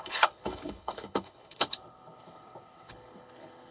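Clicks and knocks of a metal 5-pin aviation plug being pushed into its panel socket and handled, as a proximity-sensor cable is plugged into a CNC controller enclosure. After about two seconds the clicking stops and a faint steady electrical whine of several high tones remains.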